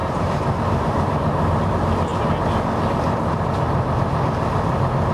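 Boat engine running with a steady drone.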